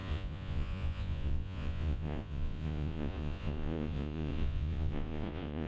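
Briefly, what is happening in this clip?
John Deere 4840 tractor's 7.6 L six-cylinder diesel engine running steadily, first as the tractor drives away across a field.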